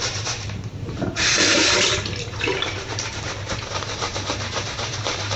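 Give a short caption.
Shaving brush scrubbing soap lather onto a stubbled face: a faint, steady, fine bristly scratching.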